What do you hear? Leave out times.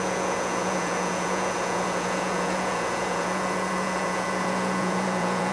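Supermax YCM-40 CNC knee mill cutting aluminium with an end mill: the spindle runs at a steady hum under the hiss of a mist coolant spray, with no change in the sound.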